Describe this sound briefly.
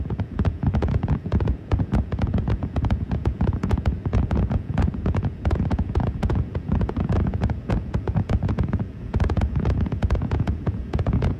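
Fireworks display in full finale.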